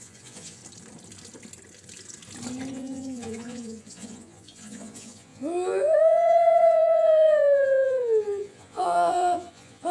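Kitchen tap running in a steady stream, with a human voice over it: a short low hum about two and a half seconds in, then one long, loud, high cry lasting about three seconds that rises and then falls in pitch, and two short cries near the end.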